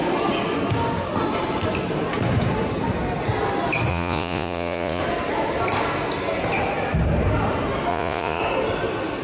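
Badminton rally: sharp racket strikes on a shuttlecock every second or so, mixed with footfalls of players on the court, one heavier thud about six and a half seconds in. The sounds echo in a large sports hall.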